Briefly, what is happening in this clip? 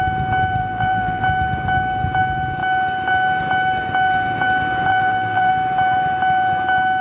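Railway level-crossing warning alarm sounding one steady high tone without a break, over the low rumble of idling motorcycle engines in the queue at the crossing.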